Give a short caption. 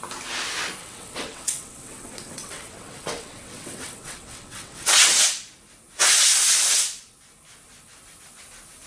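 Compressed-air blow gun blasting sawdust out of CNC-carved halftone grooves in plywood, in four hissing bursts.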